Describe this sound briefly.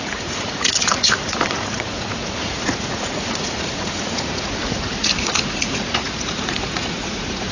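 A raccoon eating among peanut shells on a wooden deck: irregular crunching and clicking.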